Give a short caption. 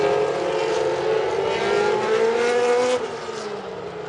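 Several historic Formula One cars with Cosworth DFV V8 engines, passing one after another. Their engines rev up through the gears with overlapping, repeatedly rising notes as they accelerate out of the corner.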